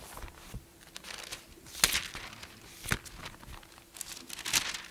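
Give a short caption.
Thin Bible pages being leafed through, a handful of short papery rustles and flips as a passage is looked up, over a faint steady hum.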